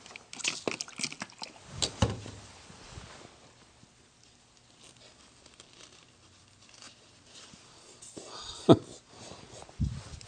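A sheet of glossy palette paper crinkling as it is handled and pressed down over a wooden cradled panel, in a few short bursts, with a quiet stretch in the middle.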